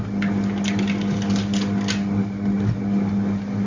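Monsieur Cuisine food processor running with a steady low hum as it stirs butter, egg and sugar on speed 2 while heating to 60 °C. A few light clicks and crinkles from a quark tub being opened sound over it.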